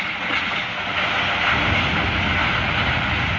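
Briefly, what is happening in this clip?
Empty steel gondola cars of a freight train rolling past on the rails.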